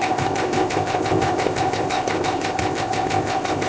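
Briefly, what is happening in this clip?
CNY portable embroidery machine stitching a test design after servicing: a rapid, even needle clatter over a steady motor whine.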